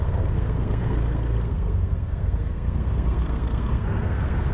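Motorbike running while being ridden along a road, a steady low rumble of engine and road noise.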